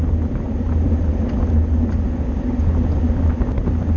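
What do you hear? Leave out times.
Steady wind rumble and tyre-on-road noise from a bicycle ridden at race speed, heard on a camera mounted on the bike, with a few faint clicks.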